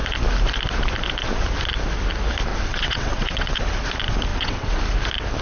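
Walking footsteps crunching on a path, about two steps a second, over a low steady rumble.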